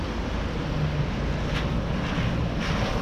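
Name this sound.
wind noise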